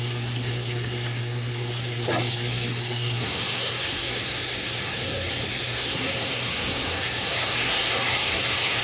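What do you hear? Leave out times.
Chicken pieces sizzling in a nonstick pot over a steady low hum, with a wooden spatula clacking and scraping against the pot as they are stirred.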